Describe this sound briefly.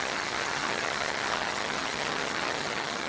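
Steady rush of airflow over the onboard camera of an FPV model aircraft in flight, with a faint, steady motor hum underneath.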